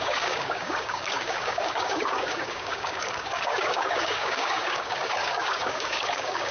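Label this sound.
lapping water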